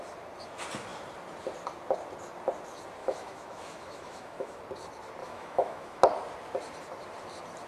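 Marker pen writing on a whiteboard: a string of short squeaks and scrapes of the tip as letters are formed, the sharpest stroke about six seconds in.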